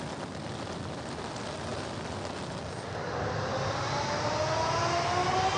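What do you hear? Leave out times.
Boeing 777 freighter's GE90 jet engines on the runway: a steady roar starts abruptly.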